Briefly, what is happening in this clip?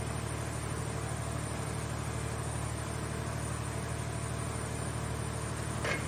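Hydraulic power unit of a scrap car baler running with a steady low hum as its grab crane is worked.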